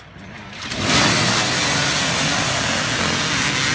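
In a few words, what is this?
motorcycles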